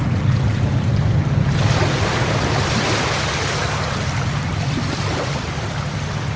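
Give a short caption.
Ocean surf washing on a beach, a steady rush that slowly fades out.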